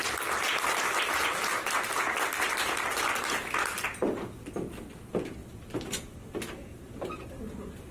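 Audience applauding: dense clapping that dies down about four seconds in, followed by a few scattered sharp knocks.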